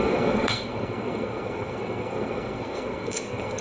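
A single sharp click about a second in, then faint crackling of an eggshell being pulled apart over a mixing bowl near the end.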